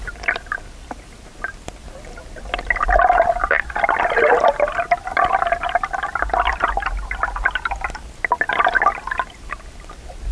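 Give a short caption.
Creek water heard underwater.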